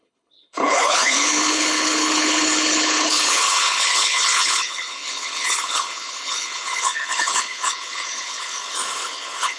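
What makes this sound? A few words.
circular saw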